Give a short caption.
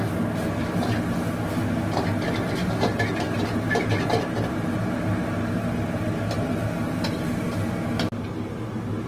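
Stir-frying at a wok station: a steady roar and hiss of the gas burner.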